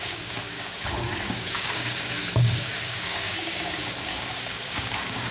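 Kitchen tap running into a stainless steel mixer-grinder jar in a steel sink as the jar is rinsed out by hand, with one sharp knock about two and a half seconds in.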